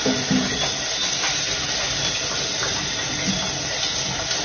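Eggs frying in hot oil in a pot on a gas stove: a steady, faint sizzling hiss, with a few faint taps.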